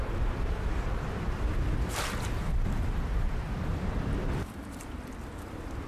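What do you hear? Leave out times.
Outdoor noise dominated by wind rumbling on the microphone, with a net crayfish trap being handled and moved about at the water's edge.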